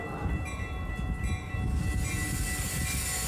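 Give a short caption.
Metra bilevel commuter train, cab car leading, arriving and rolling past along the platform, its wheels and cars rumbling and clacking.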